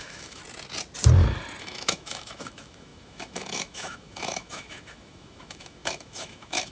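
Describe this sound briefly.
Scissors cutting paper in a series of short, irregular snips, trimming it flush along the edge of a chipboard card base.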